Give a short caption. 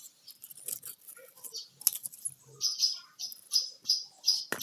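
Small metal rotary-tool cutting discs and mandrels clicking and rattling as they are handled in clear plastic storage boxes, with light plastic knocks.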